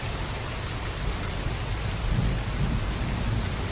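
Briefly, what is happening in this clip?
Steady heavy rain.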